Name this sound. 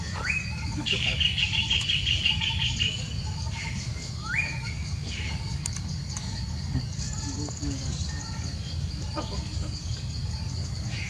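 insects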